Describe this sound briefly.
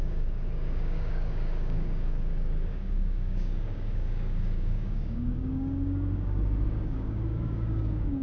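Alexander Dennis Enviro200 single-deck bus heard from inside the saloon, its engine and drivetrain running steadily.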